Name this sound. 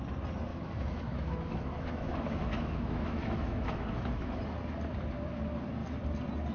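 miniature train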